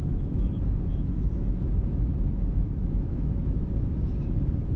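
Cabin noise inside an Airbus A321 on the ground: a steady low rumble of the jet engines and airframe, with a faint steady hum above it.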